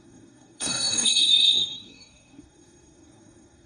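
A bell rings loudly for about a second, then rings briefly down, signalling the end of a wrestling bout.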